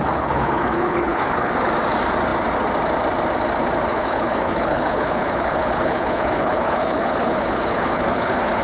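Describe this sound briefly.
Steady road-traffic rumble of vehicle engines idling and running at a closed level crossing.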